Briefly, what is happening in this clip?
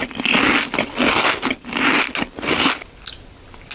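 A man sucking and licking edible nail polish off his fingertip.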